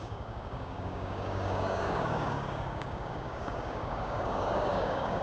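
Motorcycle engine running while riding, with steady wind and road noise; it grows a little louder about two seconds in and again near five seconds.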